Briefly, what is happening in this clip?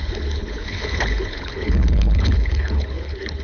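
Water sloshing and gurgling against the hull of a 125cc hydroplane drifting with its engine off.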